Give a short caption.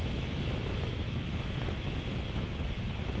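Steady, loud travel noise of a moving vehicle: a deep, even rumble.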